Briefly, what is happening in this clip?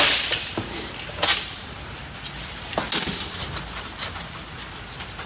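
Clicks, light knocks and rattles of gloved hands fitting a diesel-filled spin-on fuel filter onto its head and reconnecting the wire at its base.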